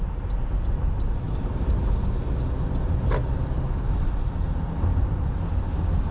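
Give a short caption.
A road vehicle driving.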